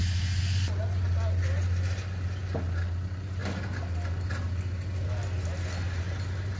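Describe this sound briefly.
A steady low engine hum with people talking in the background.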